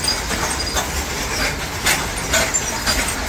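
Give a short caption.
Open-top steel freight wagons of an Indian Railways goods train rolling past close by: a steady low rumble with the wheels clacking over rail joints again and again.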